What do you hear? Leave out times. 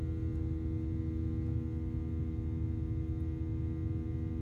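Jet airliner cabin noise during the climb after take-off: the Boeing 737-800's CFM56 turbofan engines droning steadily, a deep rumble under a set of steady whining tones.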